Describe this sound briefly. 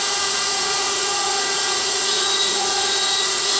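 CNC router spindle at 24,000 RPM driving a Datron single-flute carbide end mill through aluminum, pocketing at a steady feed: a steady high-pitched whine with a stack of overtones.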